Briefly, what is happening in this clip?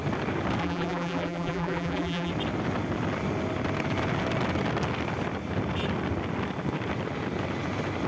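Motorcycle running at road speed, its engine note drifting gently up and down with the throttle under heavy wind noise on the microphone.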